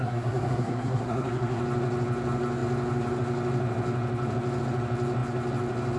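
Steady low machine hum made of several constant tones, with no change in level.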